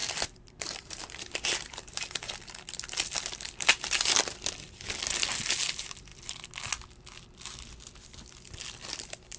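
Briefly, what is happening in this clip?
Foil trading-card pack wrappers being crinkled and torn open by hand close to the microphone, in irregular bursts.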